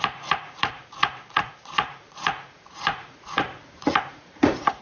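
Chef's knife slicing fresh ginger on a plastic cutting board: a steady run of about a dozen sharp knocks of the blade on the board, about three a second at first and slowing to about two a second toward the end.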